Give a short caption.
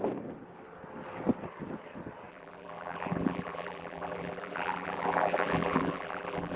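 Engine of an ELA gyroplane droning steadily in slow flight overhead, while gusty wind buffets the microphone.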